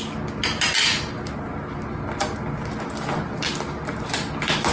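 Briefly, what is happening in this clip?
Sticky tape and gift packaging being handled.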